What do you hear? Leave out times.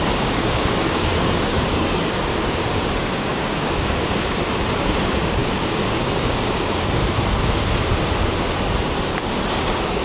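Ocean surf breaking and washing onto the beach: a steady rushing noise that swells and eases only slightly.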